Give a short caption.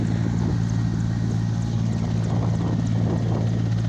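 Ambulance helicopter's rotors and engines running steadily, a continuous low hum and thrum, as it comes down and sits on the ground.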